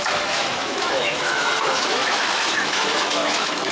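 Background chatter of passers-by in the open air: indistinct voices over a steady outdoor hum.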